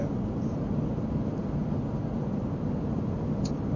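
Steady road and engine noise inside a moving car's cabin. A short, faint click comes about three and a half seconds in.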